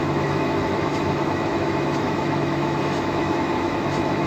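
A steady machine hum made of several constant tones, unchanging throughout.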